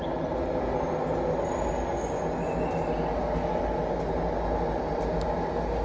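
Steady low mechanical drone that holds an even pitch throughout.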